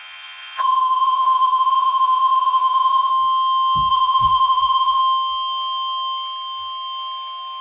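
NOAA Weather Radio's 1050 Hz warning alarm tone sounding from a radio receiver's speaker: a low hiss, then a single loud steady tone that starts suddenly about a second in, announcing that a warning is about to be read. The tone gets quieter in two steps in the second half.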